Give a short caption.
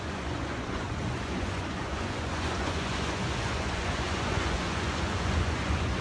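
Steady rushing noise of wind and sea at a seawall.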